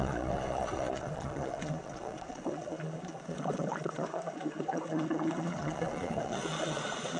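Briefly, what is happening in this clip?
Scuba regulator breathing underwater: a brief hissing inhale through the demand valve.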